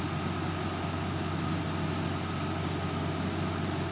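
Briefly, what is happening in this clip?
Truck engine running steadily at idle, driving the hydraulic boom lift as it raises the work basket; a constant low hum with a faint steady whine above it.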